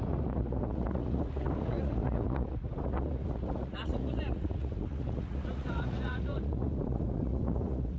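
Strong wind buffeting the microphone over small waves washing up the beach around the boat, with a brief faint voice a little after the middle.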